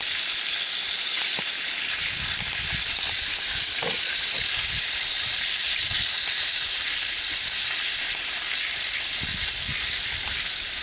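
Perch frying in vegetable oil in a skillet over a campfire: a steady sizzle, with a few faint clicks.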